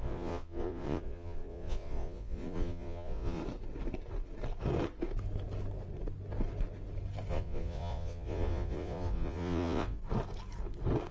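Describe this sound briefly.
Ice chunks coated in matcha powder being bitten and chewed: repeated sharp crunches and crackling as the ice breaks between the teeth.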